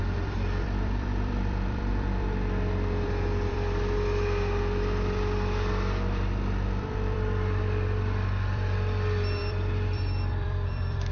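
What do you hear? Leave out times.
Skid-steer loader's engine running steadily while it sets a round bale onto a bale wrapper.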